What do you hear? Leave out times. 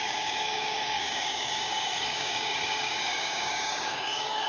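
Handheld hair dryer blowing with a steady whine while hair is brushed straight.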